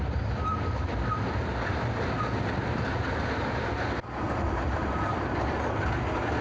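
Kurobe Gorge Railway narrow-gauge train running, heard from an open-sided carriage: a steady rumble of wheels on rail with a few short, faint wheel squeals. The noise dips briefly about four seconds in, and the train runs on into a tunnel.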